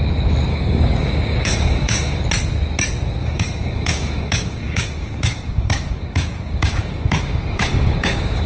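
A hammer driving a tent peg into the ground: a steady run of about fifteen sharp strikes, roughly two a second, starting about one and a half seconds in.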